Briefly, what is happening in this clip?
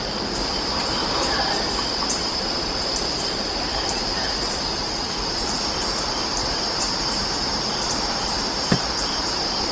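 A faint, steady, high-pitched insect chorus in the evening woods.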